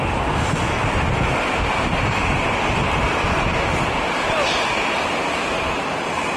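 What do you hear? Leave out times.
Jet airliner engine noise at an airport, with low gusts of wind buffeting the microphone.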